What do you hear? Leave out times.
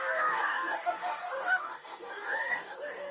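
Children squealing and laughing.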